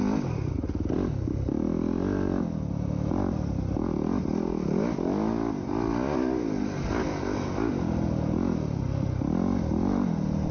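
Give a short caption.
Dirt bike engine heard from a camera mounted on the bike, its revs rising and falling constantly with throttle changes through the trail. Rattles and clatter from rough ground run under it.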